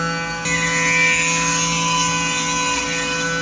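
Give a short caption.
CNC milling machine spindle running while an end mill cuts a pocket in an aluminium plate under flood coolant: a steady hum with several held tones.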